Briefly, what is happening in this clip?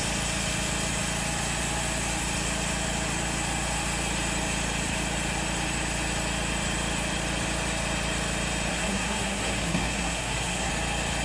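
Portable band sawmill running steadily, its small gas engine under load as the band blade saws through an oak log.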